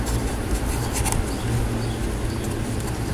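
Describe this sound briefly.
Light scratching and a few small taps on a TV circuit board as solder joints are probed for a bad contact.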